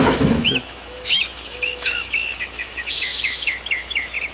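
Small songbirds singing: scattered high chirps, then a quick run of repeated notes through the middle, over a faint steady background.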